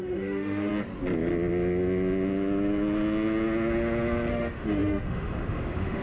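Yamaha RX-King two-stroke single running hard through its aftermarket racing exhaust, accelerating with its pitch climbing steadily. The note breaks off briefly about half a second in and again about four and a half seconds in.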